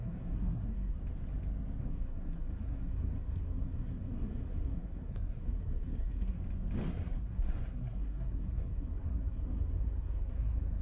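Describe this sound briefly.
ADL Enviro400 double-decker bus's diesel engine idling steadily.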